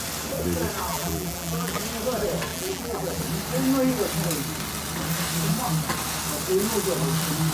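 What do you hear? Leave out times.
Yaki udon sizzling on a large flat iron griddle while two metal spatulas toss and scrape the noodles across the plate.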